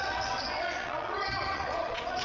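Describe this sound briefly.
Live basketball game in an echoing gym: the ball bouncing on the hardwood floor.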